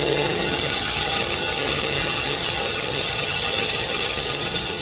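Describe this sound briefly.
Band saw cutting through a wooden block.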